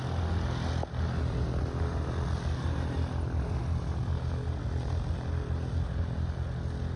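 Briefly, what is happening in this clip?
Cessna 172S Skyhawk's four-cylinder piston engine and propeller running steadily as the plane moves on the ground.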